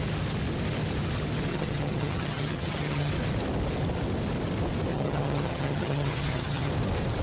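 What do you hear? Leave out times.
Outboard motor driving a wooden dugout canoe across a lake, running at a steady pitch, with wind rumbling on the microphone and water rushing past the hull.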